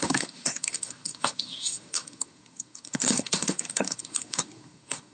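Typing on a computer keyboard: a quick run of keystrokes, a few scattered ones, another run about three seconds in, then the typing stops near the end.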